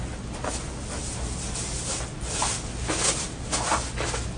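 A nylon stocking slid off a rolled-up plastic sheet, then the plastic unrolled by hand: soft, irregular rustling and crinkling swishes.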